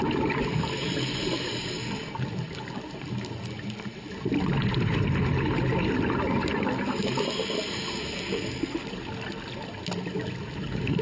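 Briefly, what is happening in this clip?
A scuba diver breathing through a regulator underwater.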